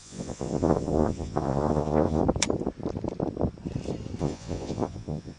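Close rustling and scraping of handling noise against the camera microphone, with one sharp click about two and a half seconds in.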